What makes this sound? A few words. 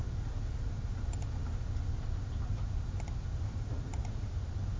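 computer mouse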